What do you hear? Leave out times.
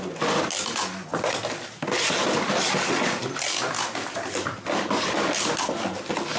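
Hand-packing noise: triangular paper-and-foil crackers rustling and clicking as they are dropped into cardboard boxes, with boxes slid and tapped on a concrete floor, in an irregular run of short scrapes and taps.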